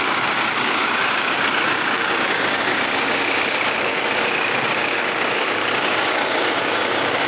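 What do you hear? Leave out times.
Boom delivery truck's engine running steadily.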